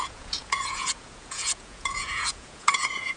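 Spoon scraping and stirring food in a container, in about six short strokes with brief pauses between them.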